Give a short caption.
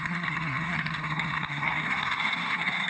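Triumph sport motorcycle engine at racing speed, heard onboard. The revs climb in long rising sweeps and drop back sharply again and again through the corners, over a constant rush of wind.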